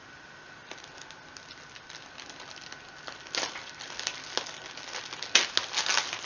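Plastic packaging crinkling and rustling as it is handled, in irregular crackles that start about three and a half seconds in and get louder and busier near the end.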